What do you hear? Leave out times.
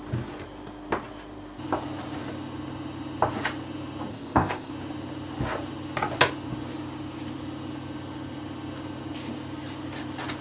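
Hands working soft dough on a worktop: scattered soft knocks and taps as brioche dough is pressed, degassed and shaped.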